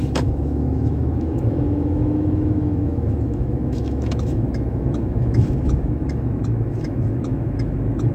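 Steady low rumble of road and engine noise inside the cabin of a moving car. From about three and a half seconds in there is a regular light ticking, roughly three ticks a second.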